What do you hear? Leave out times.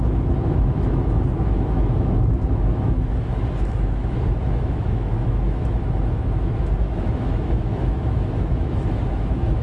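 A car cruising at steady speed.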